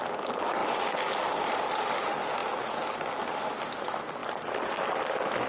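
Orchid bark chips pouring from a plastic bag into a plastic basin: a steady light pattering hiss with scattered small ticks, thinning out in the second half.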